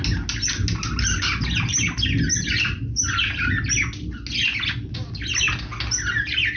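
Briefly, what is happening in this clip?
A flock of budgerigars chattering and warbling: many quick, overlapping high chirps and squawks with hardly a pause, over a faint steady hum.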